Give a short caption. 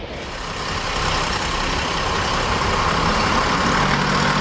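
A long freight train running through a station at speed, its wagon wheels clattering steadily over the rail joints for most of the clip.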